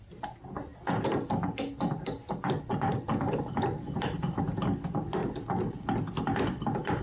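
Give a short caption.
Workshop handling sounds at a wood lathe.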